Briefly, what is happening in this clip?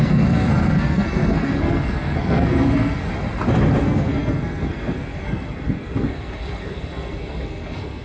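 A train of passenger coaches rolling past on the rails, the wheels and running gear rumbling and growing steadily fainter as the train draws away.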